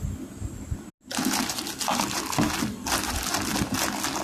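Plastic packaging and bubble wrap crinkling as it is handled, starting suddenly just over a second in, with a few sharper crackles.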